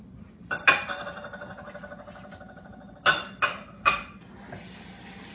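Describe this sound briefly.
Kitchen clatter: pots, dishes and utensils knocked and clinked.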